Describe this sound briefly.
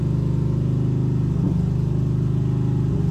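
An engine running steadily at idle.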